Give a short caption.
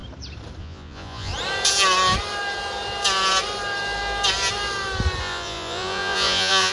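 Small engine running at high revs, its pitch dipping and recovering again and again as it takes load.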